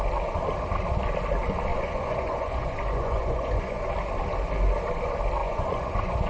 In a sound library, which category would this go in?
Sound effects > Natural elements and explosions